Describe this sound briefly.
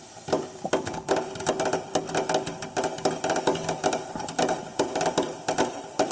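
Fireworks going off in a dense, rapid run of bangs and crackles.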